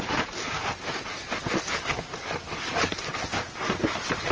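Birch bark being pried loose from a fallen birch log with a flat tool worked underneath it: irregular small cracks, creaks and scrapes, a few a second.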